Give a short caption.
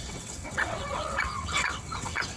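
Bantam chickens making short, soft clucks and chirps.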